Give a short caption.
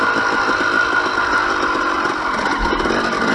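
2007 KTM 250 XC-W single-cylinder two-stroke enduro engine under riding throttle, revs rising and falling repeatedly.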